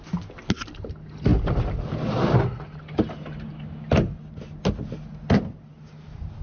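Gear being handled in a 4WD's rear cargo area: a boxed bottle jack is moved about on the aluminium tread-plate top, with a scraping rustle for about a second, then several sharp knocks and clicks. A steady low hum runs underneath.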